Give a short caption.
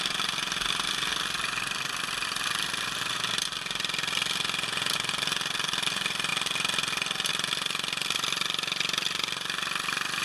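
Racing lawn tractor's engine running steadily under way, heard from the driver's helmet.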